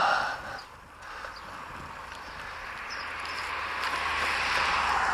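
A car approaching and passing on the road, its tyre and engine noise swelling over several seconds. At the very start there is a short, loud sound that drops sharply in pitch.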